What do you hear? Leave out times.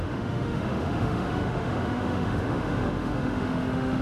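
Volkswagen Golf Mk3 VR6's 2.8-litre 12-valve V6, heard from inside the cabin, accelerating hard.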